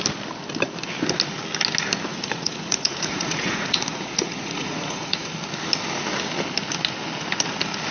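Meatballs being set one by one into hot oil and garlic in an earthenware tajine: faint scattered ticks and light crackles of the oil, with a soft sizzle building near the end.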